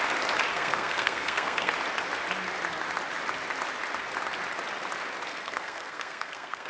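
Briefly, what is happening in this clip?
Concert hall audience applauding.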